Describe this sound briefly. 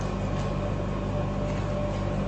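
Soft, repeated sounds of white bread dough being kneaded by hand on a board, over a steady low machine hum.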